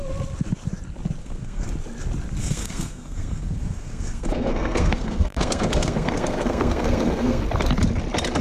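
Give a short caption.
Mountain bike descending a rough, rocky trail, heard through a handlebar-mounted camera: a constant rumble of the tyres with rapid rattling and knocking of the bike over rocks and roots, and wind rushing on the microphone.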